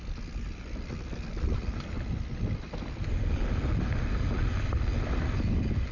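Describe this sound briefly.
Mountain bike descending fast on a dry dirt trail: knobby tyres rolling over dirt and the bike rattling over bumps, under heavy wind rumble on the microphone.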